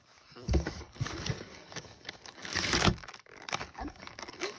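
Girl Scout cookie packaging being handled: a plastic cookie wrapper crinkling and cardboard boxes rustling and knocking in irregular bursts, loudest about three seconds in.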